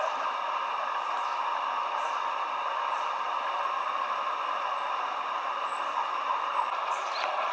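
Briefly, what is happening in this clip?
Shallow mountain stream running steadily over stones.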